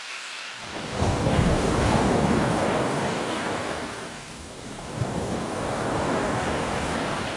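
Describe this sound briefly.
Ocean surf washing onto a shore, swelling and easing back in slow waves.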